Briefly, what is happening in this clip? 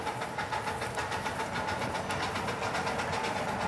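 Small ridable steam locomotive working along its track with riders aboard.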